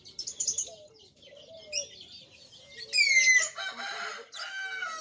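A rooster crowing once, a loud drawn-out call starting about three seconds in and lasting roughly two seconds, with short high bird chirps before it.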